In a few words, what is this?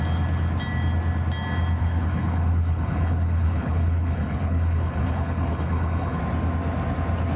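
diesel locomotive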